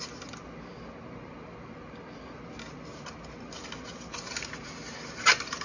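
Plastic housing of a Notifier Emhart 035-615 smoke alarm being handled and twisted apart: quiet rubbing and scraping, with one sharp click about five and a half seconds in.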